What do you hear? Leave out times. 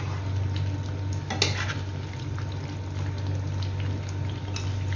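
Chicken pieces cooking in thick, oily masala gravy in a pan over a very low gas flame, with a quiet frying sizzle. A spoon scrapes and taps against the pan now and then as masala is spooned over the pieces. A steady low hum runs underneath.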